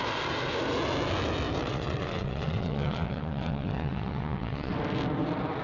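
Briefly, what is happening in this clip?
Four-engine C-130 Hercules turboprop passing overhead.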